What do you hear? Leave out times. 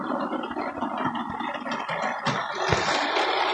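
Model railway trains running on the layout's track, a steady whirring hiss of small motors and wheels on rail.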